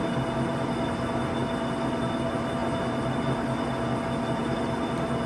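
1981 LeBlond 26" x 144" hollow-spindle lathe running under power, the headstock gearing giving a steady whine over an even mechanical hum.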